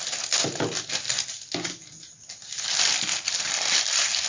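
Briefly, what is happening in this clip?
Thin clear plastic bag crinkling and crackling in irregular bursts as a TV remote control is unwrapped from it, with a few sharper snaps.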